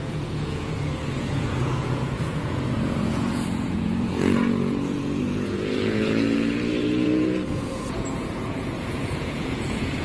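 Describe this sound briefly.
Road traffic going by: buses and cars passing, with a bus engine revving up.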